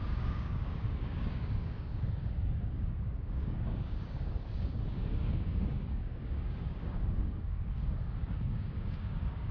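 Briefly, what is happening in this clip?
Wind buffeting the microphone of a camera on a selfie stick during a tandem paraglider flight: a loud, steady, rumbling rush of air.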